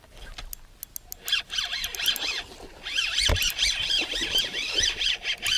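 Spinning reel being cranked to retrieve a lure: a quick run of ticks as the line goes out, then a squeaky, chirping whine from the reel's gears and spool, with one sharp knock a little over halfway through.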